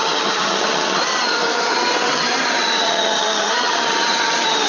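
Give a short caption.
Milwaukee M18 Fuel cordless brushless chainsaw running, its high motor-and-chain whine dipping in pitch again and again as the chain bites into eucalyptus logs.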